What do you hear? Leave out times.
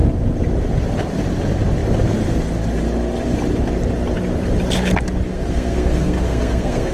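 Outboard motor of a small open fishing boat running under way, with wind buffeting the microphone and waves splashing against the hull.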